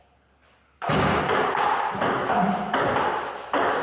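Table tennis ball being struck back and forth in a rally. Sharp clicks of ball on paddles and table come in quick succession, starting about a second in.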